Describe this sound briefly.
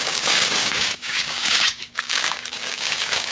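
Plastic packaging crinkling and crackling as a new bed sheet set is unwrapped by hand.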